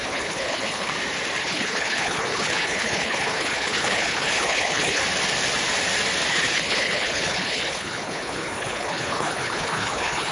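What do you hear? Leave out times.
Steady whirring rumble of O-gauge three-rail model trains running along the layout's track.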